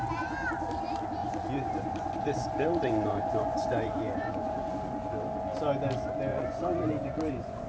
Tempelhofer Feld, Berlin, Deutschland - Berlin Sonic Places: Max Eastley, aeolian harps
Max Eastley talks about his aeolian harps installation during Berlin Sonic Places. The project Klang Orte Berlin/Berlin Sonic Places was initiated by Peter Cusack in the frame of his Residency at The DAAD Artists-in-Berlin Program and explores our relationship with and the importance of sound in the urban context.